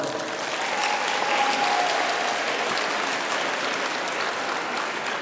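Audience applauding: steady clapping from many hands that starts as soon as a name is announced and tapers slightly toward the end.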